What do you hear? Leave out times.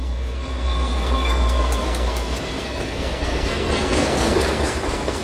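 Diesel freight locomotive passing close with a deep engine rumble. A string of freight cars follows, rolling by with wheels clacking over the rail joints.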